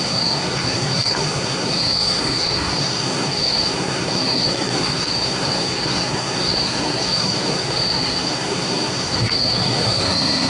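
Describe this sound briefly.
Steady chorus of insects, a continuous high-pitched trill.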